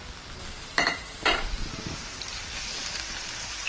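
Clams in their shells tipped from a glass bowl into a hot pan of frying masala, clattering twice about a second in and half a second later, then sizzling steadily as they are stirred with a wooden spatula.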